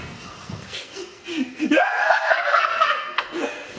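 Human laughter: snickering in quick, high-pitched repeated bursts from about halfway through, after a few lower vocal sounds.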